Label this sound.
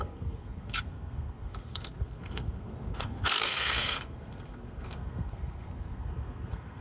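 impact driver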